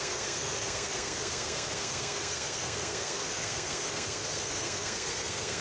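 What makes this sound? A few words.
waterfall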